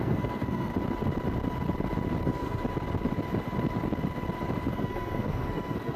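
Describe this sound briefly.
Steady noise of the filming aircraft: a dense low rumble under a constant high whine.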